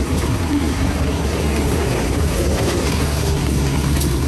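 An engine running steadily close by, with a low hum that grows slowly louder. A few sharp clicks come near the end.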